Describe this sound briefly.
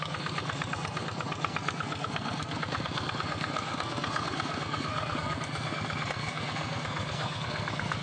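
Two-wheel hand tractor's single-cylinder diesel engine running with a fast, steady chug as the cage-wheeled tractor works through flooded paddy mud.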